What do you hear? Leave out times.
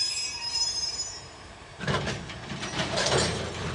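Container flat wagons rolling slowly behind a DE10 diesel shunting locomotive, with scattered clicks and clanks from the wheels and running gear.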